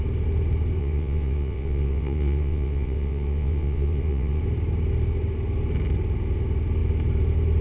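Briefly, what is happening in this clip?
Cockpit noise of a 1974 Cessna 172 in flight: its four-cylinder Lycoming O-320 engine and propeller droning steadily, heard from inside the cabin.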